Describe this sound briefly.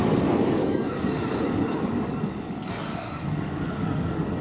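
Chūō Line train passing the level crossing.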